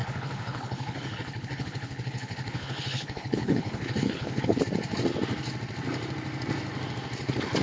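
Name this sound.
ATV engine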